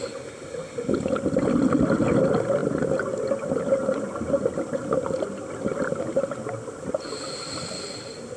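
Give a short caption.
Scuba diver breathing through a regulator underwater.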